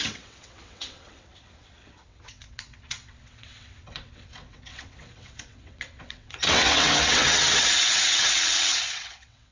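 Cordless ratchet running for about two and a half seconds, starting about six and a half seconds in, as it spins out a fuel-tank mounting bolt. Light clicks and taps of hand work come before it.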